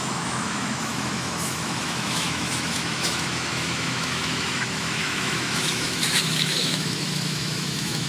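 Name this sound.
background noise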